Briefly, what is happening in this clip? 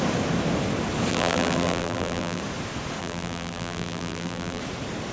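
Ocean surf breaking and washing over a rocky shore: a steady rush of waves.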